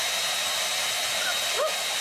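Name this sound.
hair dryer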